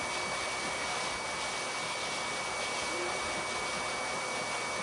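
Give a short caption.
A grooming shop's electric blower motor runs continuously.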